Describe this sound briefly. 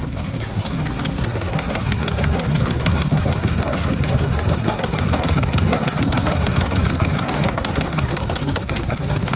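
Daimler-Benz DB 605 inverted V12 of a Messerschmitt Bf 109 G starting.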